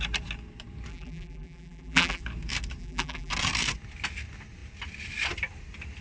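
Airliner economy seat being worked on by hand: scattered metallic clicks and rattles, with two louder scrapes about two and three seconds in as the seat cover and seat back are moved, over a steady low hum.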